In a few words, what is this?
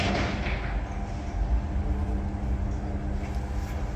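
roller shutter door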